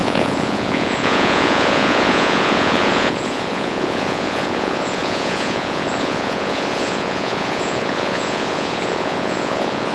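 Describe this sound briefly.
River running high after a big rise, giving a steady, even rush of water.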